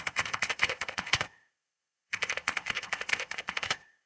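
Rapid key-typing clicks, about ten a second, in two runs of about a second and a half each, with a short pause between them. Each run ends with a brief faint ring.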